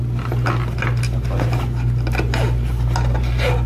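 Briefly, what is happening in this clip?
Handling sounds from a hard plastic video magnifier being settled into a padded fabric carrying case: scattered soft taps, clicks and rubbing, over a steady low hum.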